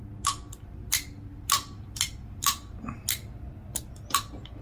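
Sharp metallic clicks, about nine in five seconds, as the bolt of a gold-coated Faxon low-mass AR-15 bolt carrier group is worked in and out of the carrier by hand.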